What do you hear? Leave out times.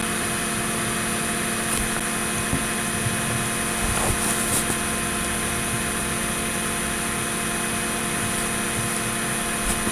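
Steady electrical hum with several constant tones over a faint hiss, broken by a few faint clicks.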